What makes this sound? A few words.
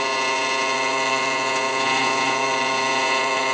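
TIG welding arc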